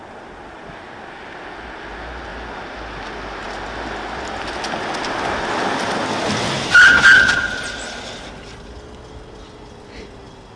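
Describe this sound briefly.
Mercedes-Benz S-Class in motion at about 20 mph, heard from inside the cabin as a steady low road rumble.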